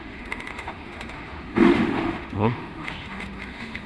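Light metallic clicks and taps as a broken engine connecting rod and its bearing cap are handled, with a short rough noise just under halfway through.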